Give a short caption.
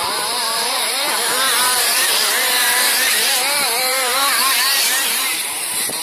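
Several two-stroke petrol engines of large-scale (1/5) off-road RC cars revving up and down as they are driven around the track, their pitches rising and falling and overlapping.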